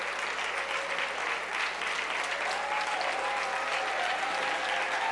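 Congregation applauding steadily, a dense patter of many hands clapping.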